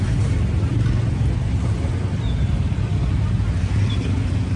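Steady low rumble of city street traffic, with no single sudden event standing out.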